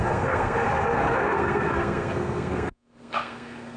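A steady, droning machine noise with several held pitches, which she calls an awful sound, too loud to keep talking over. About three seconds in it cuts off abruptly, leaving faint room tone with a low hum.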